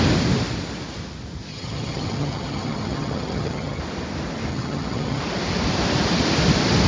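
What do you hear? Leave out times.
Ocean surf breaking on a sandy beach.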